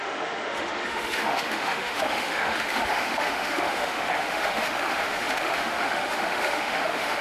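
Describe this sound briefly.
Shallow river running over stones, with splashing as a person wades through the water.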